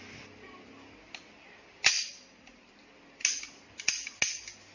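Sharp metallic snaps and clicks from the action of an AKSA CZ75 Compact blank pistol being worked. A faint click comes first, then the loudest snap about two seconds in with a short ring. Another snap follows a second and a half later, then three quick clicks in under half a second.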